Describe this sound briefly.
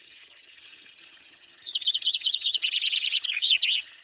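A thin stream of water trickling steadily from the spout of a miniature water-tank trailer onto wet sand.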